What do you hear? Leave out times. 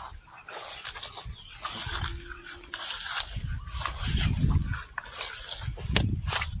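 Rice plants rustling and crackling against the microphone as the phone is pushed through a paddy.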